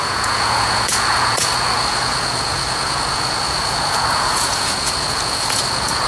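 Two sharp wooden clicks about half a second apart, a little over half a second in, as sticks are handled, over a steady high-pitched drone of insects.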